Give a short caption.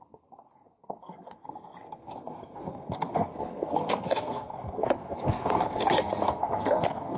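Earthquake shaking a shop's stockroom.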